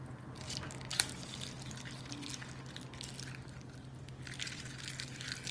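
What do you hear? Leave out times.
Metal spoon stirring foam beads through thick clear shampoo slime in a small plastic cup.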